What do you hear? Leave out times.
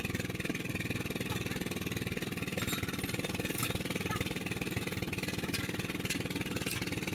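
A small engine running steadily at low revs, with a few faint metal clicks and knocks.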